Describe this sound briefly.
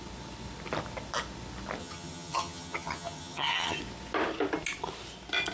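A glass of somaek being drunk.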